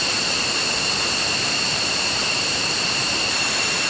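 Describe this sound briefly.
F-15E Strike Eagle jet engines running at idle: a steady rushing hiss with a high-pitched whine that holds on one pitch throughout.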